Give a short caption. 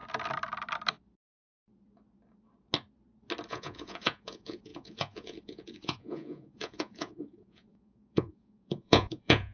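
Small magnetic balls clicking and snapping together as sheets and strands of them are handled, in quick runs of sharp clicks with some longer stretches of rattling.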